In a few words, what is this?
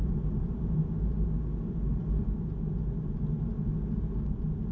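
car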